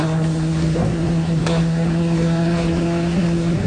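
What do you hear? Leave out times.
Snowmobile engine pulling a towed sled, running at a steady pitch.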